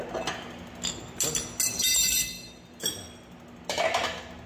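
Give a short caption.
Steel rear sprocket of a mini bike clinking and clanking against the hub bolts and wheel as it is pulled off by hand.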